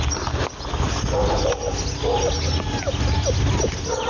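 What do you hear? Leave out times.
Rough collie puppies making faint whines and yips as they play, with small birds chirping in the background.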